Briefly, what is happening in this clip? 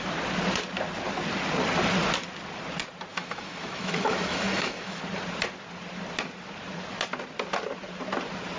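Steady rush of stream water.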